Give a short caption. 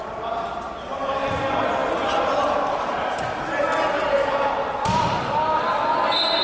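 Indistinct voices and calls echoing in a gymnasium, with a basketball bouncing on the hardwood court a few times.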